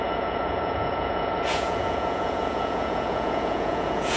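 Class 66 diesel-electric locomotive rolling slowly past, its two-stroke V12 diesel engine running, with a steady high-pitched whine running over the rumble. Two short hisses break in, about one and a half seconds in and near the end.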